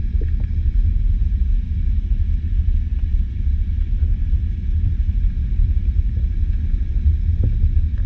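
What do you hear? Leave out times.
Muffled underwater rumble picked up by a camera in its waterproof housing: a steady deep drone of water against the case.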